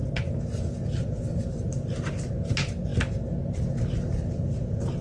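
Light ticks and scratches of a watercolour brush dabbing and working on a small piece of paper, with two sharper ticks about two and a half seconds in, over a steady low room hum.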